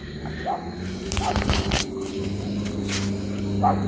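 Handling clicks and knocks on a phone as it is turned around, clustered about one and a half seconds in, over a faint low steady hum and a few faint short chirps.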